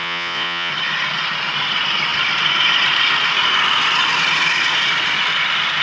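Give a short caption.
Model diesel locomotive fitted with a DCC sound decoder, running with its diesel engine sound played through the loco's small speaker and the noise of the running train.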